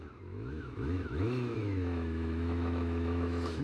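Motorcycle engine pulling away: revs rise over the first second or so, then hold steady, and drop off just before the end.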